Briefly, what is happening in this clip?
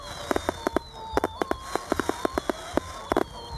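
Fireworks display.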